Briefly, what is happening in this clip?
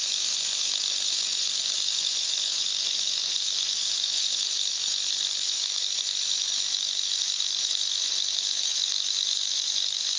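ProtoTrak CNC mill's spindle spinning a 6-inch three-jaw chuck at speed, set up as a lathe: a steady high-pitched whine and hiss.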